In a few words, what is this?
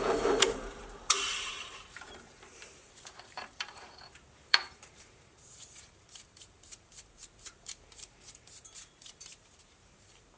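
drill press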